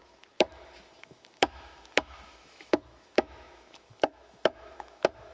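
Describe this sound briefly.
Hatchet striking a wooden log: about a dozen sharp knocks in groups of two or three, each with a short ringing note.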